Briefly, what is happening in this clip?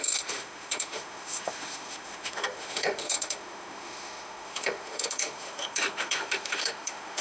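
Metal hand tools clicking and clinking against rusty brake hardware at the caliper and rotor: irregular sharp clicks with a few short bursts of rapid ticking, like a ratchet being worked.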